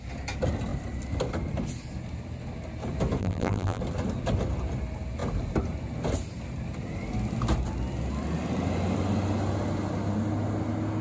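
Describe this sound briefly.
Autocar ACX refuse truck with a McNeilus Meridian front-loader body working a recycling route. The engine runs hard to drive the hydraulics, with a steady whine that rises and falls as the arms lift and lower the container.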